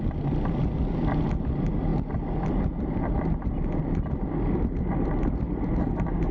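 Wind buffeting the microphone of a handlebar-mounted camera on a moving bicycle, over the rumble of nearby road traffic, with scattered light clicks.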